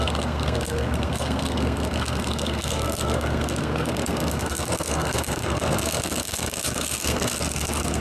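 A dry bay leaf burning fast, with a fine crackle that builds from about two and a half seconds in and is densest near the end.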